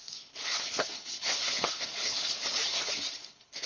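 Rustling and crinkling of packaging being handled, with a few light clicks about one to two seconds in.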